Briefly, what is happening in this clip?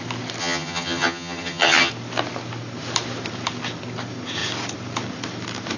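Hands pressing a Shoei GT-Air helmet's fabric comfort liner back into place, with light rustling and small clicks.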